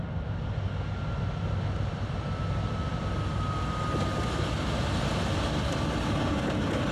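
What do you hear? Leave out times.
TEP70 diesel passenger locomotive running light, its 16-cylinder diesel engine droning steadily and growing louder as it approaches.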